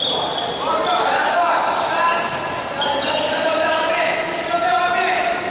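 Basketball bouncing on a gym floor during a game, with players' shouts and calls over it, all echoing in a large hall.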